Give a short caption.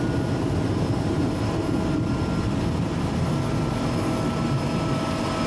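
De Havilland Otter floatplane's engine and propeller running steadily at low power while it taxis on the water, with a thin whine that slowly drops in pitch.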